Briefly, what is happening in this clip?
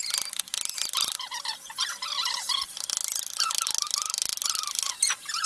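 Hand chisel paring and scraping a teak block in short cutting strokes, with small clicks and taps of the blade. Birds chirp over it.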